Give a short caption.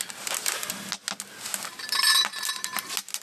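Metal clinking and scraping as a stuck metal lid on a hot wood stove is worked loose and lifted off: sharp clinks throughout.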